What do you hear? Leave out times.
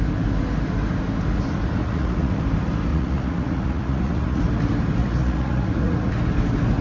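Road noise of a car driving along a highway: a steady low rumble of engine and tyres.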